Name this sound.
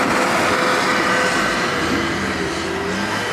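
wheel loader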